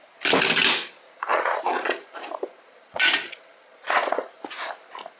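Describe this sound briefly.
Sliced onion handled with the fingers on a plastic cutting board: a string of short, irregular rustles and light knocks as the layers are pulled apart.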